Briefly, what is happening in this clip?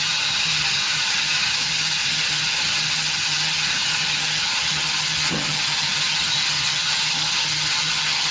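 Steam locomotive's safety valve blowing off.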